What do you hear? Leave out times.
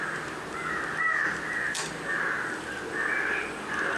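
Crows cawing over and over, one call after another, with a couple of sharp clicks of a fork against a ceramic plate.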